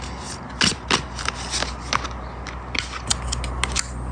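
Oracle cards being handled, a card drawn from the deck and laid down on the spread: irregular sharp clicks and flicks of card stock.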